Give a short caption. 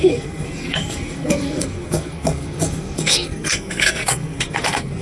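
Stone pestle pounding in a granite mortar, crushing dried chilies and garlic.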